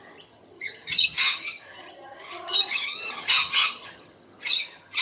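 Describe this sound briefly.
Rainbow lorikeets screeching: harsh, shrill squawks in short clusters, several calls at a time with brief pauses between.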